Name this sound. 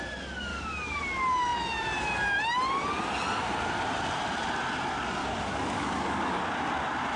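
police siren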